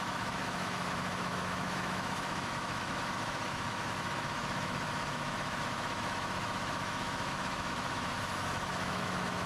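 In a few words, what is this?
engine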